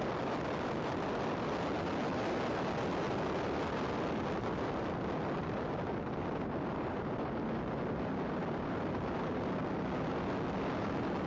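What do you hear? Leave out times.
Factory Five Cobra race car's V8 engine running hard at speed, loud and steady on an onboard microphone buffeted by wind.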